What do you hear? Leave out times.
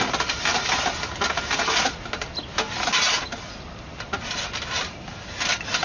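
A large wheel-type tube cutter rolling around a 6-inch copper rigid coaxial transmission line, its cutting wheel scoring through the wall with a loud scraping and ringing of the pipe.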